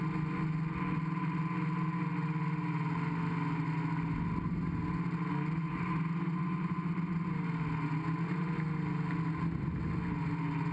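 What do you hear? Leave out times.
Gaui 500X quadcopter's electric motors and propellers running steadily, heard close up from on board, with the pitch wavering slightly as the throttle changes. Low rumbles of wind hit the microphone now and then.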